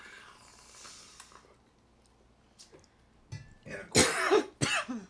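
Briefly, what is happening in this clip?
A person coughing.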